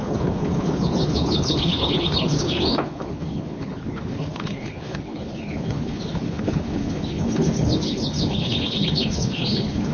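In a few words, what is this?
rain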